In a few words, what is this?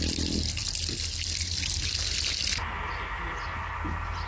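water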